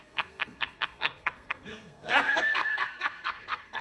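A man's rapid cackling laughter, short 'ha's coming about six a second, with a louder, higher, drawn-out peal of laughter about two seconds in.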